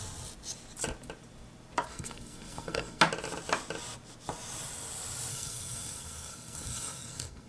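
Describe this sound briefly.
Razor plane shaving a balsa glider wing to taper and bevel it: repeated strokes of soft, hissing scraping as the blade peels off curled shavings, broken by scattered sharp clicks and knocks.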